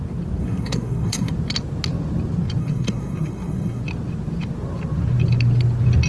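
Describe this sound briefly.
Light metallic clicks and taps of bolts and a steel mounting bracket being worked into place by hand, scattered through.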